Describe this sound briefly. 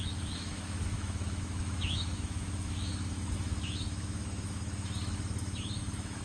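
Night ambience.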